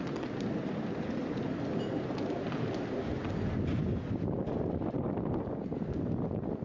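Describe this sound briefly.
Wind buffeting the microphone, a steady low rumble with small irregular gusts.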